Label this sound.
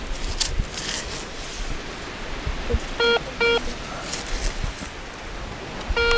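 metal detector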